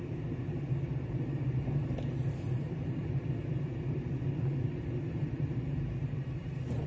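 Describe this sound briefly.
Car driving slowly, its engine and tyre noise heard from inside the cabin as a steady low rumble.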